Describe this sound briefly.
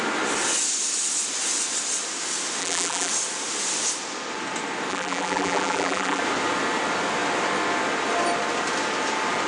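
Steady running noise of hydraulic closed-die forging hammer and forging manipulator machinery between blows, with no hammer strike.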